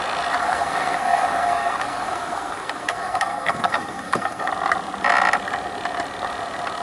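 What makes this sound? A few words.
model train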